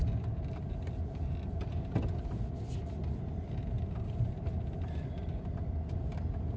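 Interior noise of a vehicle driving slowly: a steady low engine and road rumble with a constant hum, and a few light clicks and rattles.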